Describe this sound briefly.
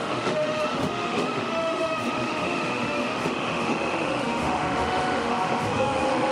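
Taiwan Railways EMU800 electric multiple unit pulling into the platform: steady wheel-on-rail running noise with several high whining tones that drift slightly in pitch as the cars slide past.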